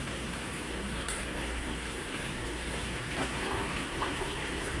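Food frying in oil in pans on a stove: a faint, steady sizzle and crackle, with a few light clicks, the clearest about a second in.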